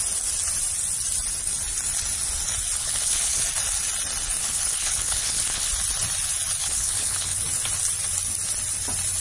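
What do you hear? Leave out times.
Carrot sticks frying in hot oil in a nonstick pan: a steady sizzle.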